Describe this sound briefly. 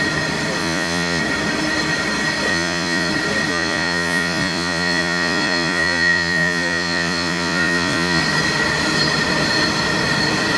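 Heavy vehicle running steadily at speed: a constant drone with a high-pitched whine.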